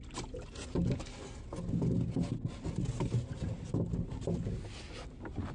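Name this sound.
boat hull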